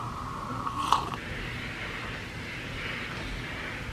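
A sip from a mug with a short slurp, ending in a small click about a second in, followed by a faint steady hiss.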